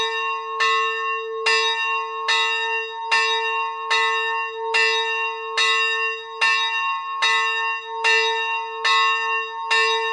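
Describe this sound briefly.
The small church bell "Imrich" (note B", 60 kg, cast by the Dytrych family of Brodek u Přerova, 1983) swinging up and ringing.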